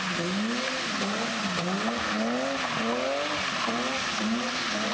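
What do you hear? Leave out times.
BMW 325's straight-six engine revving hard while its rear tyres squeal and slide as the car drifts in circles.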